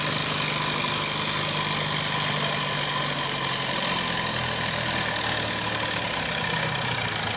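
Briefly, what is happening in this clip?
A classic Farmall tractor engine running hard under load as the tractor pulls a weight-transfer sled down the track, at a loud, steady level.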